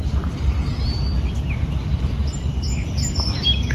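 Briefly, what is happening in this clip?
Songbirds chirping and calling among the trees.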